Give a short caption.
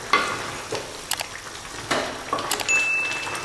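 Curry simmering and bubbling in a metal pan while a wooden spatula stirs through it, with several soft knocks and scrapes of the spatula against the pan.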